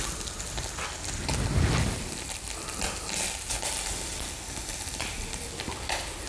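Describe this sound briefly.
Beef rib meat sizzling on a mini brazier grill: a steady hiss with frequent small pops and clicks.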